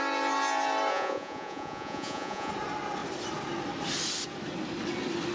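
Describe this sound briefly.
Norfolk Southern train sounding its horn.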